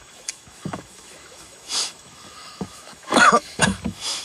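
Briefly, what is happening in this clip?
Irregular splashing and sloshing of river water as people wade waist-deep and haul in cast nets.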